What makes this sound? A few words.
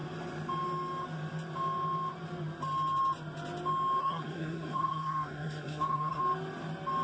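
backhoe loader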